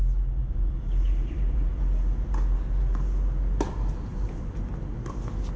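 A few sharp knocks of a tennis ball off racket and court during a rally, the loudest about three and a half seconds in, over a steady low rumble.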